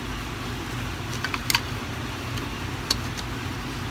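A few light clicks of plastic and metal small-engine parts being handled and fitted together, the carburetor and air-cleaner base of a Briggs & Stratton mower engine, over a steady low rumble.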